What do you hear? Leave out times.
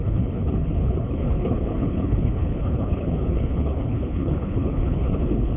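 Steady engine and tyre road noise inside a car driving along a winding road, heavy in the low end.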